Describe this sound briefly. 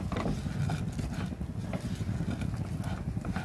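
Silicone spatula stirring and scraping washed raw rice with spices and vegetables in a non-stick pan, with many short irregular clicks and scrapes over a steady low hum. The rice is being sautéed in the masala before water goes in.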